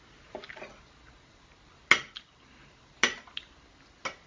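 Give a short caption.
A metal spoon clinking against a small bowl while food is scooped out.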